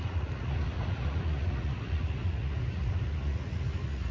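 Steady low rumble of a freight train rolling away across a steel truss bridge, hauled by a D19E diesel-electric locomotive.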